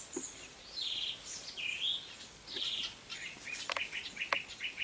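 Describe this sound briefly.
Small birds chirping and twittering in many short, high calls.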